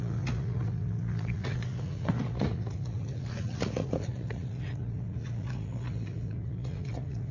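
Steady low electrical hum of reef aquarium equipment, with scattered faint ticks and a few short knocks about two and a half seconds in and again about four seconds in.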